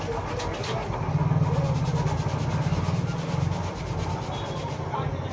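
Fingers rubbing briskly through hair and over the scalp during a head massage, scratching in a fast, even rhythm of strokes in the middle, over a low steady hum.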